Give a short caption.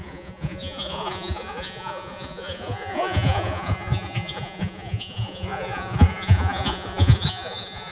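Basketball being dribbled on a hardwood gym floor, with repeated low thuds, under a continuous mix of shouts and chatter from players and spectators in a large gym.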